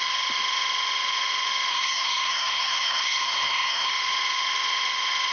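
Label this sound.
machine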